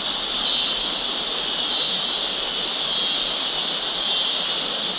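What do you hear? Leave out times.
Steady, high-pitched chorus of insects at dusk, with a faint repeating pulse.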